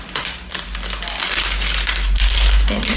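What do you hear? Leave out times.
Packaging crinkling and rustling in irregular bursts as a wristwatch is unwrapped by hand.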